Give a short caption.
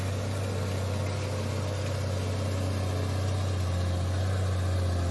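Engine of a truck loaded with oil palm fruit bunches, running with a steady low drone as it climbs the dirt hill and draws close.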